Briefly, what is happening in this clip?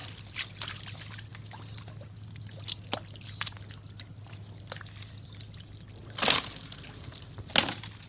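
Shallow muddy water sloshing and splashing as someone wades and handles it.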